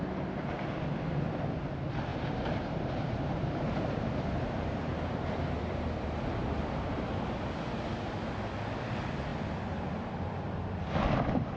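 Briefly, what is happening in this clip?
Ocean surf.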